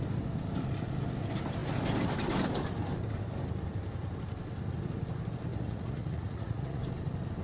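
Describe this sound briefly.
Motorcycle running steadily at low speed over a rough dirt road, its engine mixed with a low wind rumble on the microphone.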